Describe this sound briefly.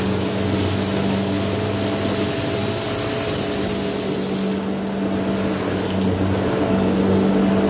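Shark Rotator Powered Lift-Away upright vacuum running on carpet, a steady motor whine with the rush of suction that swells and dips as the head is pushed back and forth.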